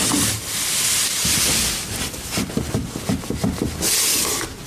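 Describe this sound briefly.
A cabinet toe-kick strip, backed with construction adhesive, being pushed into place under a cabinet base.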